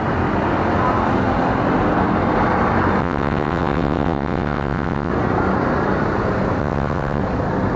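Steady rumble of road traffic, swelling slightly about two and a half seconds in as a vehicle passes.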